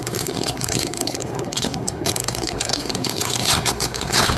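Foil wrapper of a Topps 2022 Update Series baseball card pack being torn open and crinkled by hand: irregular crackling and rustling, louder near the end.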